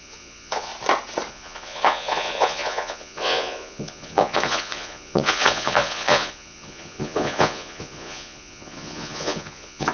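Packaging being handled during unboxing: rustling and crinkling with scattered knocks and clicks, the sharpest click about five and a half seconds in.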